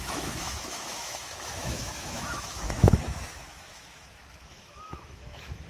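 Water splashing as a dog paddles hard through a river, with one sharp thump about two and a half seconds in. The splashing is much fainter over the last couple of seconds.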